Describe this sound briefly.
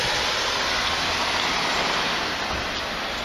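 Road traffic going by on a street: a steady rush of passing vehicles.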